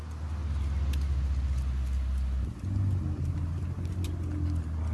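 A Ferrari's engine running at low revs with a deep, steady rumble as the car creeps forward. The note steps up slightly about three seconds in.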